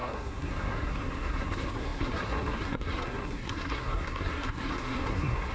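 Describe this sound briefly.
Mountain bike riding down a dirt forest trail: steady loud rush of tyres on dirt and rock and wind on the mount-mounted microphone.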